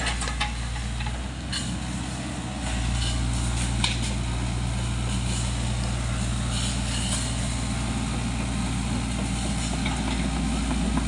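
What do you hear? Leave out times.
A SANY compact excavator's diesel engine runs steadily under work.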